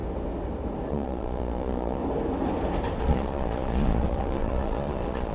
Jefferson Park, Chicago, IL, USA - CTA Blue Line train from Jefferson Park to Addison
Part of my morning commute on a Blue Line train beginning at Jefferson Park CTA station, through Addison station. Each station on this excerpt sits in the meridian of Interstate 90, known locally as the Kennedy Expressway.
Tascam DR-40.